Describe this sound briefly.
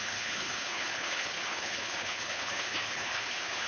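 Sawmill machinery running, a loud steady noise from a horizontal bandsaw mill and its handling gear.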